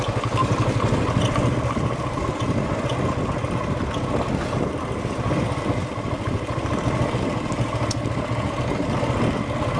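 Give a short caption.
TVS Apache RTR 180's single-cylinder four-stroke engine running steadily at low speed as the motorcycle rides over a rough dirt trail.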